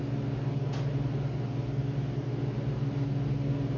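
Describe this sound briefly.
Steady low machine hum, with a couple of faint light clicks.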